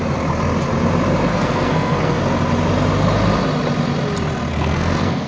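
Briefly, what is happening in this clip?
JCB 3DX Super backhoe loader's diesel engine running as the machine scoops and carries earth with its front loader bucket, the engine speed rising and falling with the load.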